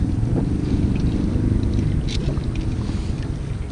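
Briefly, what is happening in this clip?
Wind buffeting the microphone.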